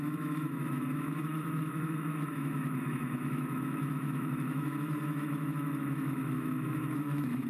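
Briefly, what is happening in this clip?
Octocopter's electric motors and propellers buzzing, heard from the camera on its frame, the pitch wavering up and down continuously as the throttle changes.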